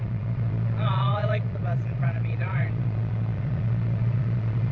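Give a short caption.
Ford Bronco heard from inside the cabin while driving on a wet, flooded highway: a low, steady engine and road hum over the hiss of tyres on the wet road.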